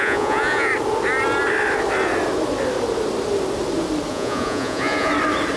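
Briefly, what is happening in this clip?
Crows cawing repeatedly.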